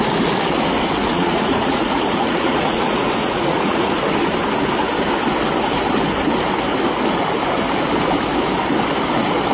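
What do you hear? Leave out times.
Steady rushing of a muddy stream flowing fast over shallows.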